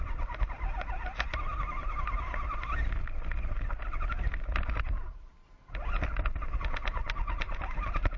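Scale RC crawler's electric motor and gears whining as it drives, heard from the camera on the truck, the pitch wavering with the throttle, with many sharp clicks and a low rumble underneath. The sound drops out for about half a second around five seconds in as the throttle is let off, then picks up again.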